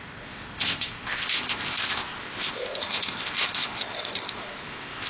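A sharp knock at the start, then a busy run of light metallic clinks and rattles from a folding black metal pole hanger stand being unfolded and set up; the clinking dies away about a second before the end.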